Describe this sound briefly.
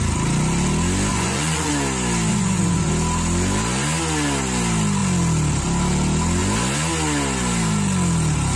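Bajaj Pulsar NS125's single-cylinder four-stroke engine and exhaust being revved while the bike stands still.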